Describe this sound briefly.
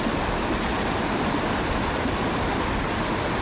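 Mountain stream rushing over rocks and boulders, a steady wash of water noise, with a few brief low buffets of wind on the microphone.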